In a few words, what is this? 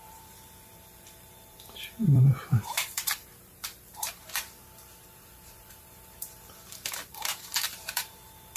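cassette player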